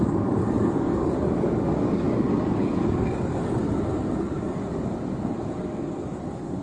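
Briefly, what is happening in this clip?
Keihan 700-series two-car train running past close by on street-running track, its wheels rolling on the rails.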